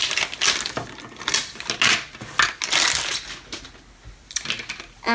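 Clear plastic packaging bag crinkling as it is handled, with several sharp clicks and knocks of plastic toy pieces set down on a table.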